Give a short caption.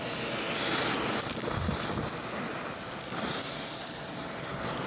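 Shark vacuum cleaner running with a steady motor whine while sucking up pebbles, beads, buttons and coins from carpet.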